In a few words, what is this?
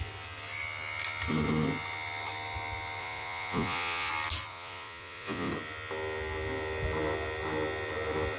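hair clippers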